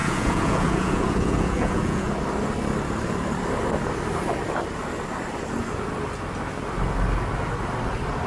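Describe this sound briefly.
Motorcycle running at low speed through city traffic.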